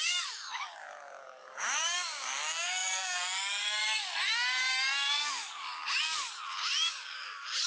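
Powered hedge trimmer running as it cuts through a hedge, its motor whining with a pitch that keeps dipping and rising as the load on the blades changes. The pitch drops lowest about one and a half seconds in, then climbs back.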